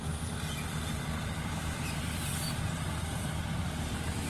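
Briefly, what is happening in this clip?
Caterpillar D6R crawler bulldozer's diesel engine running under load as it pushes dirt, a steady low drone.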